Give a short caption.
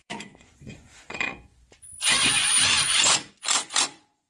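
Light metal taps and clicks.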